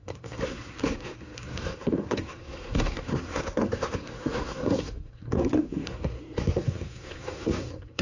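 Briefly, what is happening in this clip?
Cardboard boxes scraping and rustling against each other as a boxed diecast model is slid out of a shipping carton.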